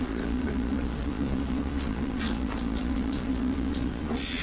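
A man laughing without words over a steady low hum, ending in a short breathy, wheezing rush of breath near the end.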